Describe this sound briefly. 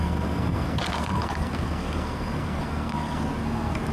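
Motor vehicle engine running steadily nearby as a low hum.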